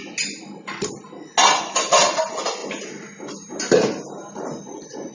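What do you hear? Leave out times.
Stainless-steel pressure cooker and its lid clinking and knocking as pieces of raw shark are put into the pot: a run of separate sharp metal knocks.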